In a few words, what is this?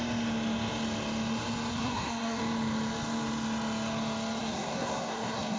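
tractor engine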